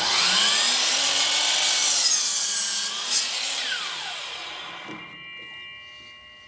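DeWalt 12-inch sliding compound miter saw starting suddenly and crosscutting a wooden 2x4, its pitch bending as it works through the board. Over the last few seconds the sound fades away as the blade winds down.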